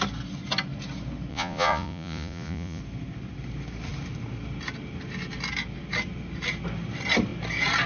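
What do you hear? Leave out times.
A steel bar and a shovel scraping and prying caked mud out of a compact track loader's rubber track and undercarriage: irregular scrapes and sharp clicks of metal on metal and grit, over a steady low hum.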